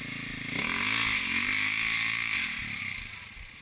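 KTM 300 EXC two-stroke single-cylinder enduro engine running at low revs, then revved about a second in, its pitch rising and holding for a couple of seconds before falling back toward idle.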